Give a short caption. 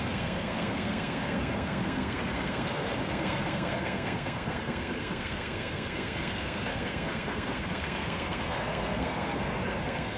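Freight wagons of a long freight train rolling past close by. Their steel wheels run on the rails, loud and steady, with the clack of wheelsets over the rail joints.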